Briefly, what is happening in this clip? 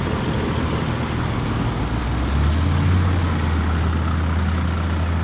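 GINAF multi-axle truck's diesel engine running steadily as it drives slowly through soft beach sand carrying a beach house.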